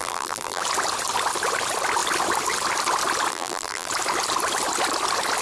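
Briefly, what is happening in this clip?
Aquarium's external filter outflow: a steady, even trickling of water into the tank.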